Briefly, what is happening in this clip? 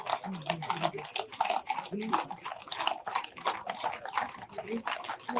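Hooves of a mounted cavalry detachment clopping on a paved road: a dense, irregular clatter of many hoofbeats from a column of horses passing close by.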